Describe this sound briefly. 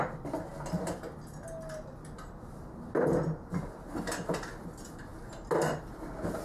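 Four metal retractable caster brackets set down one by one on a wooden tabletop.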